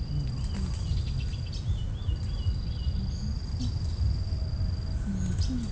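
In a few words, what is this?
insect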